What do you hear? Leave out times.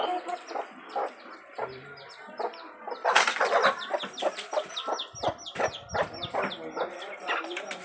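Chickens clucking.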